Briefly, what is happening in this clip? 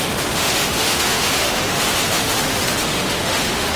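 Steady rushing wind noise on the microphone of a camera riding on a moving motorbike, with the road and vehicle noise of the ride underneath.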